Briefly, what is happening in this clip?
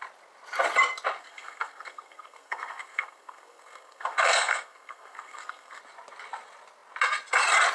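Close-up eating and table noises: irregular crunches, clicks and taps with quiet gaps between, a handful of them louder than the rest.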